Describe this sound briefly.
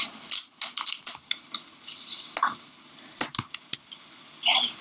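Computer keyboard keys clicking in short scattered clusters of a few presses each.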